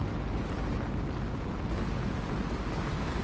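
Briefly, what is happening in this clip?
Steady rain falling: a continuous hiss with a low rumble beneath it and faint scattered drop ticks.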